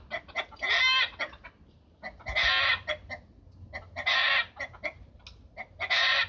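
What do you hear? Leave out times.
Chickens in a coop.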